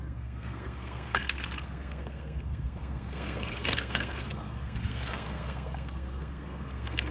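Shallow water washing over gravel, with a steady low rumble of wind on the microphone. A few sharp clicks cut through, about one, three and a half and six and a half seconds in.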